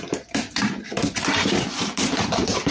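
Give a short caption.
Scissors cutting through a cardboard shipping box: irregular snips and cardboard rustling.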